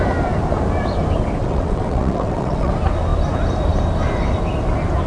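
House crows calling: short scattered caws from several birds, the loudest one falling in pitch near the end, over a steady background noise.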